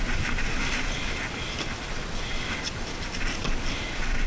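Light handling noises: a few sharp clicks and knocks among soft rustling, over a low steady rumble, with a brief louder noise about four seconds in.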